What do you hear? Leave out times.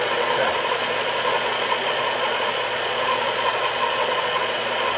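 Chinese mini lathe running steadily during a turning cut on a stepped bushing, its motor and gear train giving a constant mechanical hum and whine.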